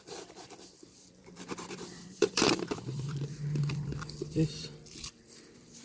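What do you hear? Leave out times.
Serrated kitchen knife cutting through a long red pepper on a plastic tray, with crunching of the flesh.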